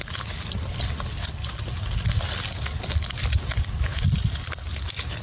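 Outdoor ambience: a steady low rumble with scattered faint clicks and rustles, as from dry leaves being disturbed.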